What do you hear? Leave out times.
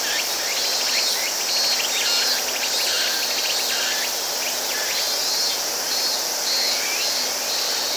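Outdoor ambience of insects chirping in repeated short bursts of rapid high pulses, over a steady low hum.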